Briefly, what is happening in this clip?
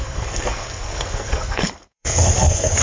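Low wind rumble on the microphone with faint water around the wader's legs.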